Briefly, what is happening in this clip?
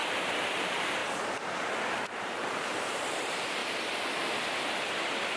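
A multi-tiered waterfall cascading over rock: a loud, steady rush of falling water.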